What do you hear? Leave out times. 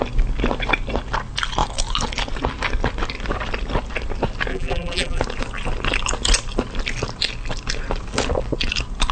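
Close-miked chewing and biting of firm abalone meat, with many short, irregular clicks of the mouth at work.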